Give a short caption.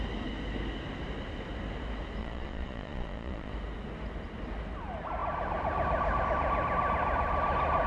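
A Class 360 electric multiple unit pulling away, its traction motors whining, fades out.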